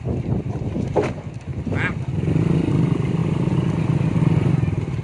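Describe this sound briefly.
Small motorbike engine running while riding along a bumpy dirt track, with a few sharp knocks from the bumps.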